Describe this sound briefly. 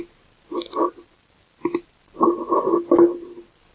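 Several faint computer-mouse clicks at irregular intervals, with a few softer dull knocks and rustles between them.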